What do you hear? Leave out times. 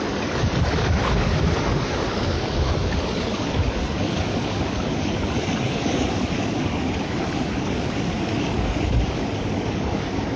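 The Ganges rushing past, its fast, turbulent current making a steady rush of water.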